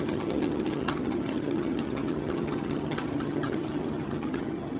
vent fort dans le port de plaisance de saint pierre